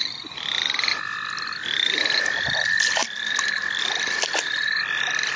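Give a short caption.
Night-time spring frog chorus: a long, steady trill from American toads.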